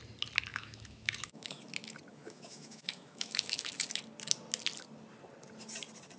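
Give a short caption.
Metal spoon stirring liquid soap and salt in a glass bowl: faint, irregular crunchy clicks and sticky crackles as the salt thickens the soap into slime.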